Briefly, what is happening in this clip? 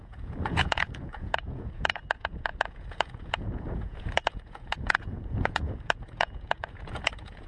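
Mountain bike ridden fast down a rough dirt forest trail: a steady low rumble of tyres on dirt, with constant sharp rattles and knocks as the bike goes over roots and stones.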